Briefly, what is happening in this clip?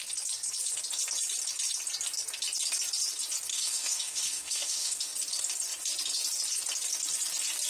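Black cumin (kalo jeera, nigella) seeds sizzling in hot mustard oil in a pan: a steady sizzle with fine crackles throughout.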